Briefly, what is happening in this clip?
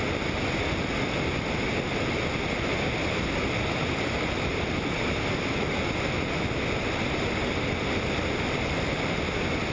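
Steady, unbroken rushing noise of a helicopter in flight, picked up by a camera riding on it, with wind on the microphone.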